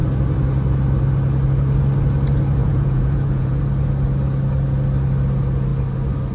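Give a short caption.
1998 Peterbilt 379's diesel engine running steadily as the truck drives, heard in the cab.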